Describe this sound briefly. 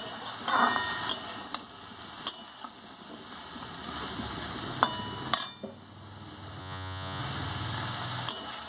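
Pumpkin, potato and chickpeas sizzling in a metal pan as a metal spatula stirs them, scraping and clinking against the pan now and then.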